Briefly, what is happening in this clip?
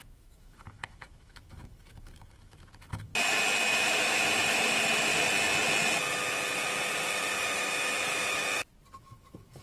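Scattered light knocks and handling of small parts on a wooden bench.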